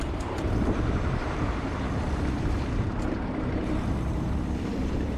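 Wind rushing over the camera's microphone and the tyres of a cross-country mountain bike rumbling over a paved stone path, with a few light rattles near the start and a sharper clatter just before the end.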